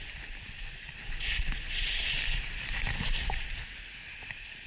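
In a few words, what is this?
skis on snow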